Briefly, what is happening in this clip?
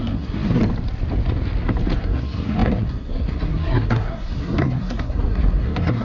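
Wind buffeting the microphone and water rushing past a rowing shell under way.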